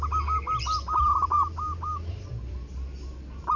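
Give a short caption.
Zebra dove (perkutut) cooing: about seven phrases, each a quick run of soft repeated notes.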